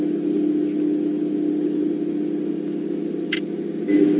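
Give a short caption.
Microwave oven running a roasting cycle.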